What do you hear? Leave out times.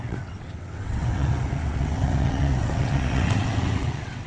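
Jeep Wrangler TJ Sport's 4.0-litre straight-six crawling over rocks at low speed, its engine note swelling under throttle and easing off again several times as the driver picks a line through the boulders.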